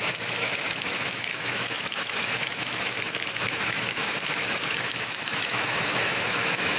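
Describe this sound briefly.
Heavy rain falling steadily on leaves and ground, an even, continuous hiss of drops.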